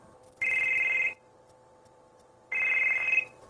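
Telephone ringing: three short bursts of a high, two-tone trilling ring, each under a second, with silence between them. A sharp click comes near the end.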